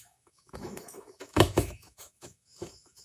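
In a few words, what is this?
tool handling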